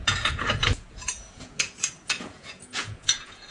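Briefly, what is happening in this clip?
Metal tools and bicycle parts clinking and knocking in irregular sharp taps as a bottom bracket is dismantled.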